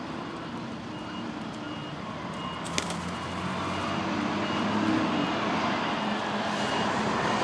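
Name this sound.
vehicle engine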